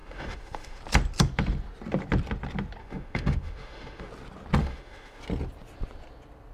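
Irregular hollow knocks and thumps of a factory mid-range door speaker's plastic frame being wiggled and pried loose from a pickup truck's metal inner door panel, its mounting bolts already removed.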